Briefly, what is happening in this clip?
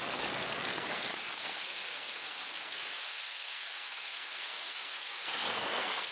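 Freefall wind rushing and buffeting hard against the camera's microphone.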